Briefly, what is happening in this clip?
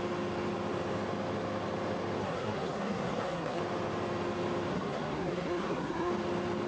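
FlightStar ultralight's engine and propeller running steadily in cruising flight, an even drone with a constant pitch over a hiss of rushing air.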